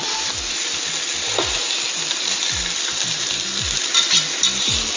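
Octopus tentacles frying in oil with chopped onion and celery in a large pot, a steady sizzle. Metal tongs click against the pot once about one and a half seconds in and a few times near the end.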